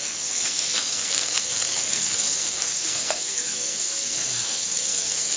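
New York strip steaks sizzling on a charcoal grill grate: a steady, even hiss.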